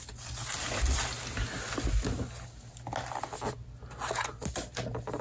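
Tissue paper rustling and crinkling as it is unwrapped from a watch box, faint, with a few short sharp clicks and taps of the box being handled.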